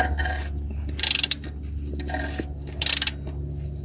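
Ratchet wrench clicking in two short, rapid runs about two seconds apart as it is swung back between strokes, loosening a cartridge oil filter housing cap with a cap-wrench socket.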